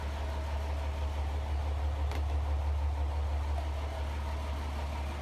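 Fishing boat's engine running steadily, a deep low drone, with one sharp click about two seconds in.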